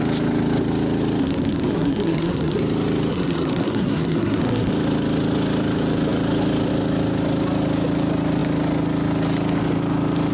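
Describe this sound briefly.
Long-tail boat engine, a 7.5 hp 208 cc single-cylinder four-stroke petrol engine, running at a steady, constant speed while driving the boat through the water.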